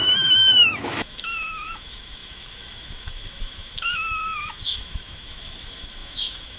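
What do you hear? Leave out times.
Kittens meowing: a string of short, high-pitched mews, each rising and falling in pitch, one clip after another.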